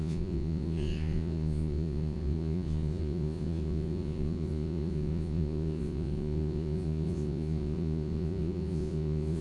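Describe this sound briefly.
Steady cabin rumble inside an Airbus A320 taxiing with its engines at low thrust, with a steady hum held throughout.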